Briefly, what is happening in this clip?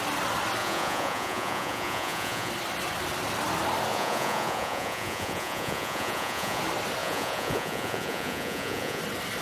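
Truck engines running under load while a pickup tows a stuck semi tractor-trailer over an icy road.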